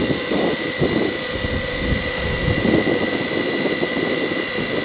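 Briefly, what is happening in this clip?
A shunting locomotive moving a passenger coach slowly along the track: uneven rumbling and clatter of wheels with a steady high whine.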